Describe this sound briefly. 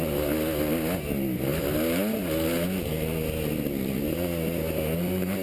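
Kawasaki motocross bike's engine revving up and falling back over and over as the rider works the throttle, with clatter from the bike over rough ground.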